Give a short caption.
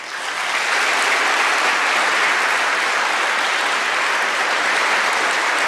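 Audience applauding.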